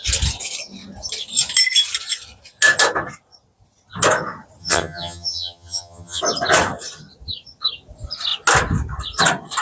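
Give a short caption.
Metal parts of a tall metal storage cabinet clanking and clinking as they are handled and fitted inside it during assembly: an irregular run of sharp metallic knocks and rattles.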